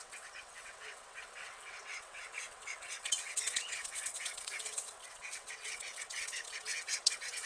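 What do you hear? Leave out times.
White domestic ducks quacking.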